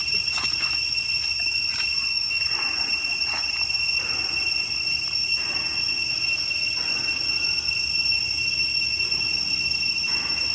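Insects in the forest droning a steady, unbroken high-pitched tone, with a few faint clicks and soft rustles.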